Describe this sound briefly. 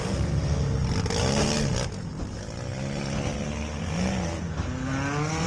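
Compact demolition derby car's engine revving up and down over and over.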